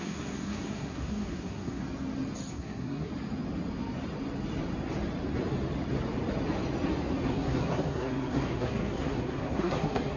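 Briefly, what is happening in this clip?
New York City subway train standing at the station with a steady low rumble and hum.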